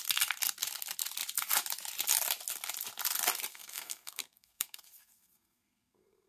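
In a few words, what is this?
card pack wrapper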